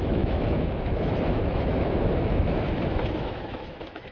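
Wind buffeting the microphone of a bike-mounted or helmet camera, mixed with the rumble and rattle of mountain-bike tyres rolling fast over a dirt trail. The noise eases off about three and a half seconds in.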